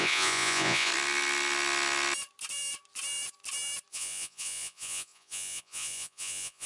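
SDS hammer drill with a 6 mm bit drilling into a plastered masonry wall: one continuous run of about two and a half seconds, then short, regular bursts about twice a second as a ring of holes is chain-drilled around a socket-box outline.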